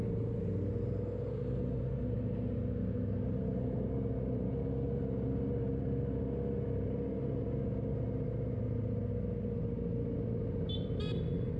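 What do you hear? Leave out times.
Motorcycle engine running steadily while riding at an even speed, its pitch holding level throughout.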